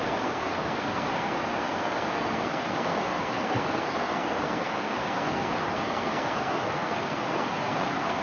太麻里溪, Jialan, Jinfeng Township 台東縣 - Stream sound
In the river, Stream sound
Zoom H2n MS+XY
Taitung County, Jinfeng Township, 東64鄉道, 3 April, ~16:00